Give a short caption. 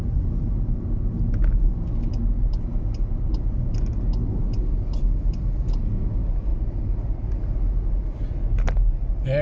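Steady low rumble of a car's tyres and engine heard from inside the cabin while cruising at highway speed on a bridge.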